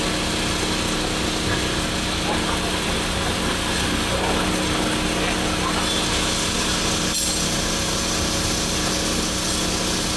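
A vehicle engine idling steadily, a constant low hum over an even wash of street noise.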